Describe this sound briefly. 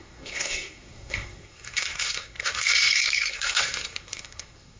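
Plastic packaging on a supplement tub crinkling and tearing as it is unsealed and opened, in two loud bursts, with scattered sharp clicks and taps of the hard plastic tub and lid in between.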